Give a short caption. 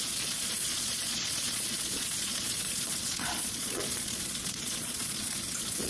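Pan-fried kimchi dumplings sizzling in oil in a frying pan: a steady hiss.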